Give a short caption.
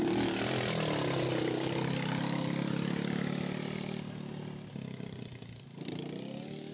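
Honda Recon ATV's single-cylinder engine revving up and down over and over as it is driven in sliding turns.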